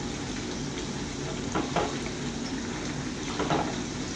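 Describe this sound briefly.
Oil sizzling steadily as slices of alu vadi deep-fry in a kadhai, with a few light knocks as a slotted spoon turns them in the pan.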